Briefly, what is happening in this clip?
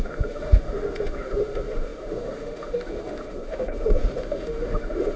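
Scuba divers' regulator bubbles heard underwater: a steady muffled water rush.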